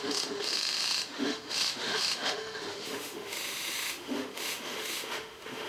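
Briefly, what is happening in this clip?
Motor-driven mechanism of a kinetic installation scraping and rubbing crumpled paper-like material, making scratchy rasping strokes in irregular bursts.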